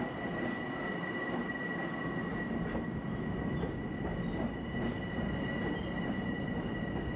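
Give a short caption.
A Long Island Rail Road electric multiple-unit train rolling past close by along the platform: a loud, steady rumble of wheels on rail with a steady high-pitched squeal over it.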